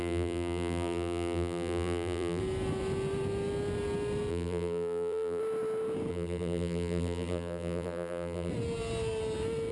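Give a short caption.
Onboard sound of a 2006 Yamaha YZF-R6's inline-four engine on track.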